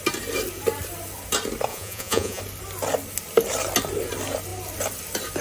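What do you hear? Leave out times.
A long metal spoon stirring shrimp and vegetables in oil in a large aluminium stockpot, clinking and scraping against the pot wall and base, over a steady sizzle.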